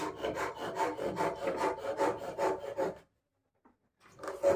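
Rapid, even rasping on wood, like a hand file or rasp worked back and forth at about six strokes a second. It stops about three seconds in, and a brief second burst follows near the end.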